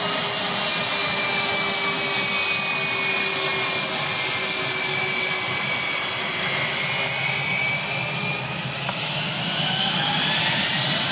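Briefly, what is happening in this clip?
Jet airliner engines running on a runway: a steady whine with several tones that slowly fall in pitch as the jet moves away.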